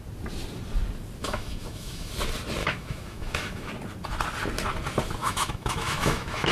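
Sheets of printed paper being handled and leafed through, making irregular soft rustles with one sharper crackle near the end.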